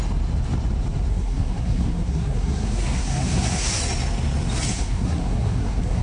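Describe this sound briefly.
Road noise inside a moving car: a loud, steady low rumble of engine, tyres and wind. Several brief rushes of passing traffic cut through it.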